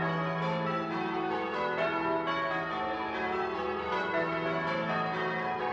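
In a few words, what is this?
church bell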